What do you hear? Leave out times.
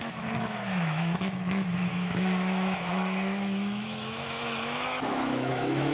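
Rally car engines at full throttle, revving up and dropping back through gear changes, with a faint tire squeal. Several cars are heard one after another, so the engine note changes abruptly a few times.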